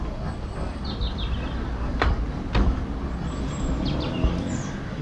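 Steady low rumble of a narrow-gauge tram running on its track, with two sharp clicks about half a second apart near the middle. Birds chirp briefly early on the window and again near the end.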